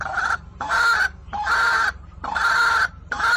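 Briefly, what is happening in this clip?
White-breasted waterhen (ruak-ruak) calls played as a hunting lure: a loud, rapidly repeated croaking call.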